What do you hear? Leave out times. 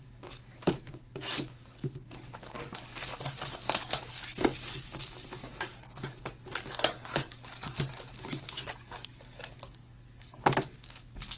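Hands tearing open cardboard trading-card boxes and handling the wrapped card packs inside: scattered rips, crinkles and taps, over a steady low hum.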